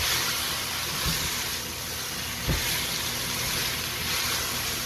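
Sliced bell peppers, onion and tomato sizzling steadily in an enamelled cast-iron skillet as they are stirred with a spatula, with one soft knock about two and a half seconds in.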